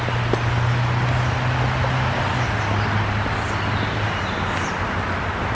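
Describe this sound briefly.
Outdoor ambience.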